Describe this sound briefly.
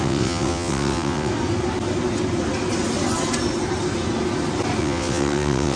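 Steady low rumble of a noodle stall's kitchen equipment, with background voices.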